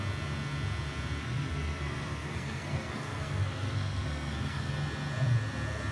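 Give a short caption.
Electric hair clippers buzzing steadily as they cut a child's hair short at the back and side of the head.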